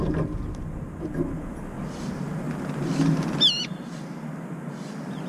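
A brown-eared bulbul splashes and flutters in a tub of water, then about three and a half seconds in, perched on the rim, gives one loud, shrill, wavering 'piiik' call, the screech it makes on coming out of the cold bath. A steady low traffic hum runs underneath.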